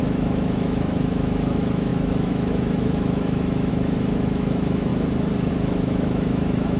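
An engine running steadily at constant speed, with a low, even hum and a fast regular pulse.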